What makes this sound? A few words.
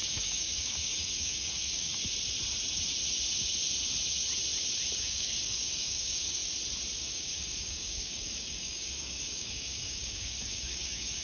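crow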